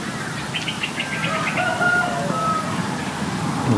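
A faint, drawn-out bird call, steady in pitch, starting about a second in and lasting a couple of seconds over an otherwise near-silent background.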